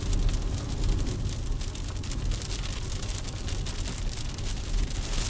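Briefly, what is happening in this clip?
Heavy rain drumming on a car's roof and windscreen, heard from inside the moving car along with tyre noise on the wet road.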